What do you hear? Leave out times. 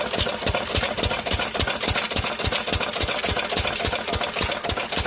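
Old single-cylinder diesel pumping-set engine with heavy flywheels running steadily under load, its exhaust beating in a fast, even rhythm as it drives a belt-driven irrigation water pump.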